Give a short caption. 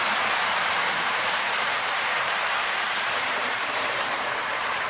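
00 gauge model train running along the layout's track.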